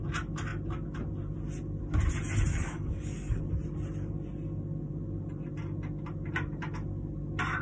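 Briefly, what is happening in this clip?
Assembly of a small wooden flat-pack table.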